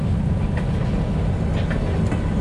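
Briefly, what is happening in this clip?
Freight train of covered hopper cars rolling past close by.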